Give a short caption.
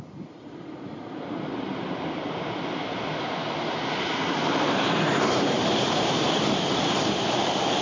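Electric multiple-unit train coming out of a tunnel and passing close by.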